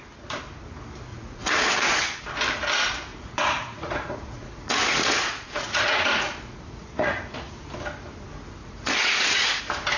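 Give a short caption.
A deck of tarot cards being shuffled by hand.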